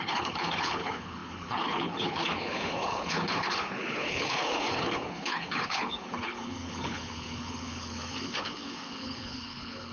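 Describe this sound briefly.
Caterpillar 320 excavator's diesel engine running under load while its toothed bucket digs into dry earth.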